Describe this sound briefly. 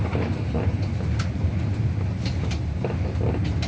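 City bus running, heard from inside the cabin.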